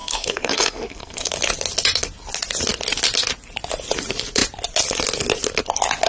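Close crunching of a thin, crunchy stick snack being bitten and chewed: a dense, irregular run of crackling crunches.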